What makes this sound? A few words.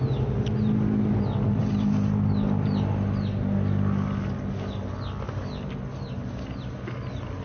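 chick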